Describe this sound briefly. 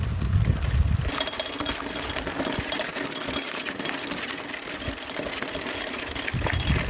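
Bicycle riding on a dirt track: wind buffeting the microphone in gusts over the noise of the tyres rolling.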